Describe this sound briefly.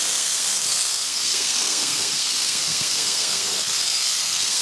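Abrasive blasting nozzle spraying garnet grit from a compressor onto a soft brick wall.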